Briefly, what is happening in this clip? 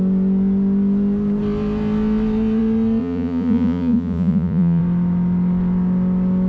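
A naturally aspirated 1.6-litre Mitsubishi Lancer engine pulling hard under acceleration, heard from inside the cabin.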